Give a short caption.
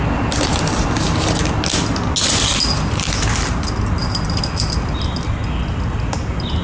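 Hands handling Panini Prizm trading cards and their foil pack wrappers.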